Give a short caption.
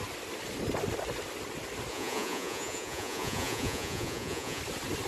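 Rough sea surf and wind.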